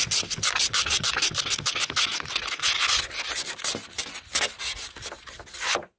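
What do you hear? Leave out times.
Ice being scraped off a car windshield in quick, repeated scratchy strokes.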